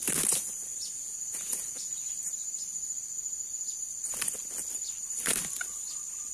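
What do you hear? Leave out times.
Red junglefowl cocks fighting.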